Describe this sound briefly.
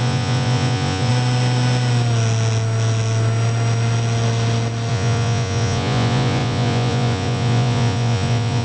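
Electric motor and propeller of a Skywalker FPV model plane heard through its onboard camera.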